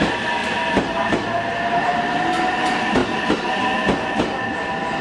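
JR West 227 series electric train pulling out of the station. Its motor whine rises slowly in pitch while the wheels click in pairs over the rail joints, about one pair a second.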